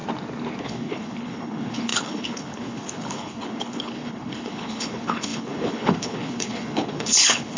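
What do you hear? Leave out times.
Close-up eating sounds: quiet chewing with scattered sharp little clicks and crackles as lettuce leaves are pulled off a burger.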